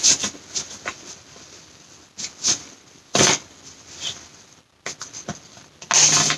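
Hands working a cloth diaper cover: fabric rustling and scattered clicks as its snaps are pressed closed, with a sharper click about three seconds in and a brief louder burst near the end.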